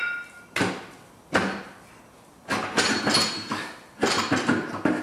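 Land Rover differential clunking against its axle casing as it is rocked and jerked by hand to break its glued-in gasket seal: about half a dozen heavy metal knocks at irregular intervals.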